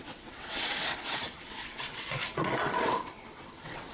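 Cardboard and packaging rubbing and scraping as a shipping carton is unpacked and the boxed computer is worked out of it. There are a few separate scrapes, the loudest a little past the middle.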